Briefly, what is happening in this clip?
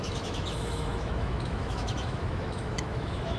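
Outdoor ambience.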